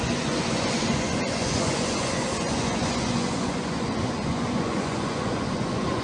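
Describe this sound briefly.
Train running on the rails.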